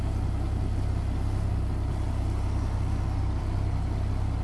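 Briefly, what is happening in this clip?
Diesel engine of a Kenworth T800 running at idle, heard from inside the cab as a steady low rumble.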